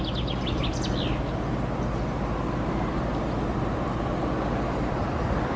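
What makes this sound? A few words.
bird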